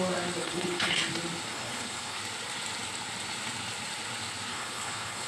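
Shredded vegetables sizzling steadily in a hot metal wok, soy sauce just added. A slotted metal spatula clinks and scrapes against the pan at the start and again at about a second in.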